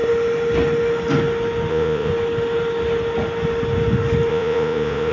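Steady machinery running: a constant whining hum over a low rumble, with a few faint knocks.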